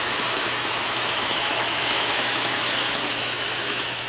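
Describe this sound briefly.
Kato N scale Santa Fe Super Chief passenger train running on its track.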